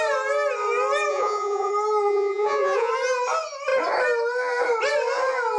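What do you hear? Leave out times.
Two Alaskan malamutes howling together in long, wavering calls that rise and fall in pitch, broken into several phrases by short pauses.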